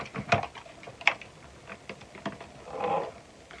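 Scattered clicks and knocks of hard plastic as the top of a small battery-powered toy washing machine is handled and pressed into place.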